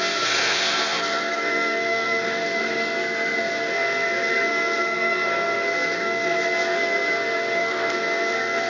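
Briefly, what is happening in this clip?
The machinery of a 1983 double chairlift running in its station: a steady hum and whine made of several fixed tones, with two hissing swells.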